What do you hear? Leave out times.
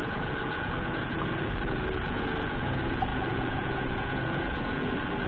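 Motorcycle engine running steadily at road speed, with wind and road noise on the rider's microphone.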